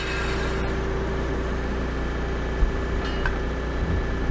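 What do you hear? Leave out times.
Corded circular saw running loud and steady as it cuts through a thick sawmilled timber.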